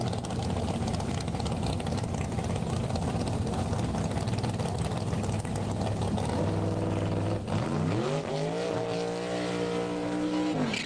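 Dragster engine running rough and loud at first. From about six and a half seconds in it revs up and is held at high revs while the rear tyres spin in a burnout, then drops off sharply near the end.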